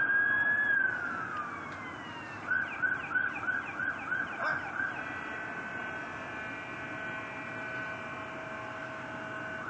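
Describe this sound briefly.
Emergency vehicle siren going through its modes.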